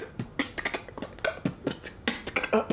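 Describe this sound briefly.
A man beatboxing.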